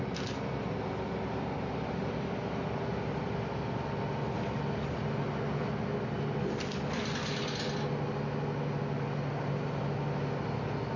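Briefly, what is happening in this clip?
Heuliez GX 317 city bus heard from inside the cabin while under way: a steady diesel engine and drivetrain drone with a humming tone.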